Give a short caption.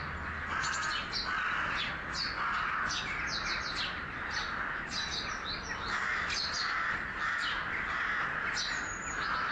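A large flock of crows cawing overhead, many short harsh calls overlapping in a continuous chorus.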